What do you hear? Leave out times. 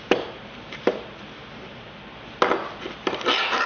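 Hand file rasping in quick, steady strokes across the edge of a small cut-out aluminium part.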